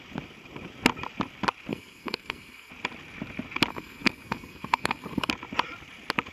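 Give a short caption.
Mountain bike rattling over a rough dirt trail.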